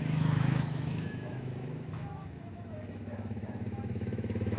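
A small engine running with a steady pulsing hum, with a louder rush of noise about half a second in and the engine growing louder over the last couple of seconds.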